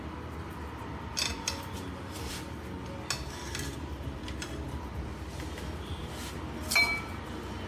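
Kitchen clatter: a handful of sharp clinks and knocks from a pot, plate and knife being handled. The loudest comes about seven seconds in, with a short ring.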